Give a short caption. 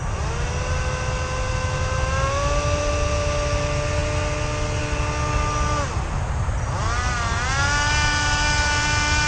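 Whine of a homemade RC boat's small electric motor spinning an airplane propeller, its pitch following the throttle.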